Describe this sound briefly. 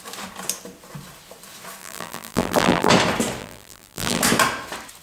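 Workshop handling noises around a large glued-up segmented wooden cylinder. Strap clamps are worked first.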